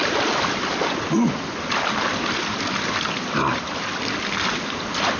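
Water splashing as a person runs through a shallow stream and throws water onto his face, over the steady rush of the stream. Two short vocal grunts come in, near 1.5 and 3.5 seconds in.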